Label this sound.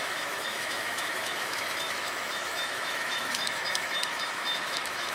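model train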